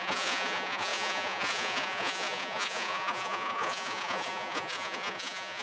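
Ice-hockey skate blades carving the ice on a series of skating strides, a scraping swish every half second or so.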